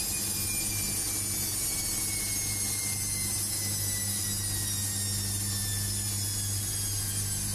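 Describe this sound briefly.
Washing machine running a spin, its high motor whine falling slowly and steadily in pitch as the drum slows, over a steady low hum.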